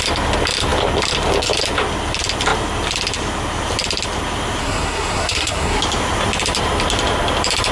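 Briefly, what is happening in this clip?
Ratchet chain binder being worked to tighten a tie-down chain on the load.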